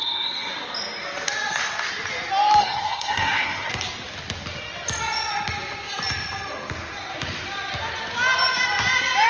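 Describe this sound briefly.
A basketball bouncing on a hardwood gym floor during play, mixed with indistinct voices of players and spectators, all echoing in a large hall.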